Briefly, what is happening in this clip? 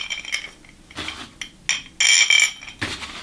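Metal bolts clinking against a metal plate as they are dropped into its holes: a run of light, irregular metallic clicks and rattles.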